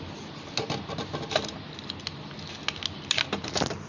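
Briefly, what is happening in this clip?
Light clicks and clatter of a plastic toy kitchen set and its small plastic dishes being handled, in scattered bursts over a steady background noise.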